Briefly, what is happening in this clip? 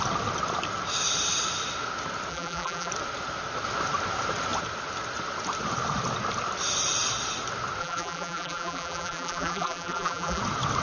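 Underwater scuba regulator breathing.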